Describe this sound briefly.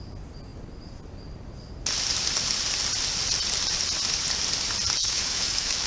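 Forest insect sounds.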